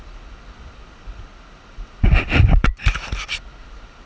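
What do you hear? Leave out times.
Steady rush of a shallow, rocky river.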